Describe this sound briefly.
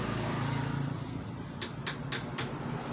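Steady engine hum in the background.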